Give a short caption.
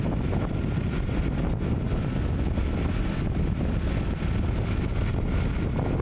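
Wind buffeting the microphone over the steady road and engine noise of a moving vehicle, with a faint whine drifting slowly in pitch.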